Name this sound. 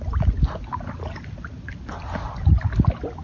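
kayak paddle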